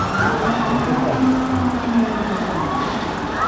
Berlin, Dircksenstr. - christmas fun fair: swinging hammer
a big swinging hammer next to the rollercoaster